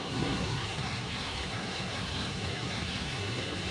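Steady, even background noise with a low rumble and a faint hiss, and no distinct sounds in it.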